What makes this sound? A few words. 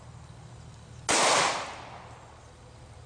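pistol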